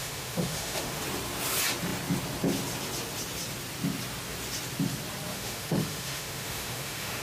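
Marker pen writing on a whiteboard: faint, short strokes and squeaks, about seven of them scattered through.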